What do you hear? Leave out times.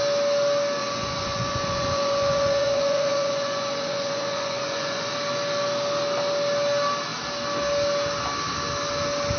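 Forbes vacuum cleaner running with a steady high whine and a rushing of air as its floor brush is worked over a carpet rug.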